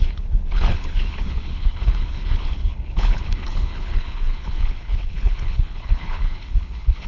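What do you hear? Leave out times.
Wind buffeting the action camera's microphone as a Giant Trance mountain bike rattles over a dirt trail, with a few sharp knocks from bumps.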